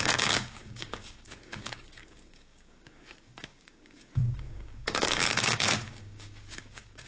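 A deck of tarot cards being shuffled, with two quick rattling bursts of cards riffling together, one at the start and one about four and a half seconds in. Lighter clicks of card handling fall in between.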